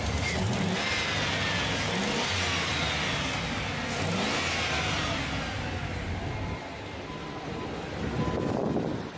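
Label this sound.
truck engine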